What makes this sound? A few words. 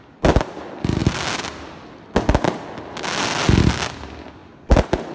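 fireworks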